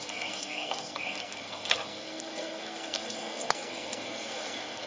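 A few sharp, spaced-out metallic clicks as a wrench and socket on a bearing puller knock against the aluminium crankcase cover of a Honda GX390 engine.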